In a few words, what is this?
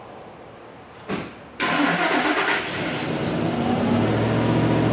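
truck engine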